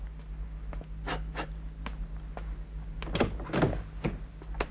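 Footsteps and a door being handled indoors: a string of short, irregular knocks and clicks, the loudest two about three and a half seconds in, over a faint steady hum.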